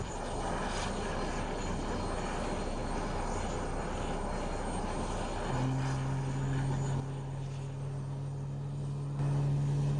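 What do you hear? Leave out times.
Airbus A320neo's Pratt & Whitney geared turbofan spooling up during engine start on the apron.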